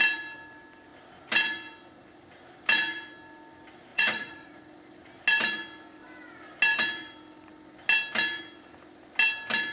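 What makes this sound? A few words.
crossing bell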